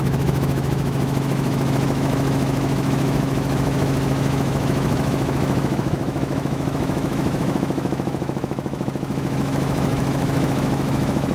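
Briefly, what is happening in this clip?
Robinson R44 Raven II helicopter in flight, heard from inside the cabin with the doors off. The rotor beats rapidly and the six-cylinder piston engine drones steadily.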